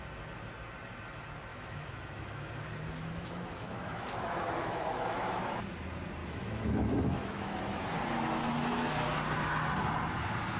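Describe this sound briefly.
Truck engines running.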